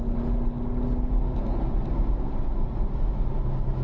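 Car engine pulling hard under acceleration in third gear, its pitch rising slightly, with heavy road and wind rumble heard from inside the cabin.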